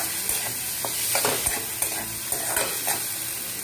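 A metal spatula scraping and clinking irregularly against a metal kadai, over the steady sizzle of a tomato-onion masala frying in oil as it is sautéed.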